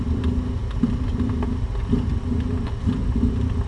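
Domestic cat purring while nursing kittens: a steady low rumble that swells and breaks in time with her breaths, with a few faint small clicks.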